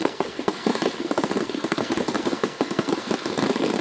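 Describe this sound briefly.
Fireworks going off in a rapid, unbroken barrage of bangs and crackling.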